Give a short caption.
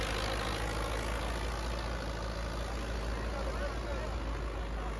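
New Holland 640 diesel tractor engine running hard as it pulls a disc harrow through soil, its steady low note shifting a couple of times. Many voices of a crowd shout and call over it.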